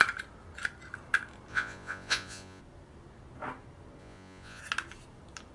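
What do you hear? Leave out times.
AA batteries being pushed into the plastic battery compartment of a toy outboard motor.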